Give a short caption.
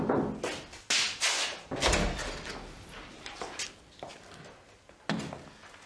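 Doors shutting and footsteps: a string of thuds and clicks.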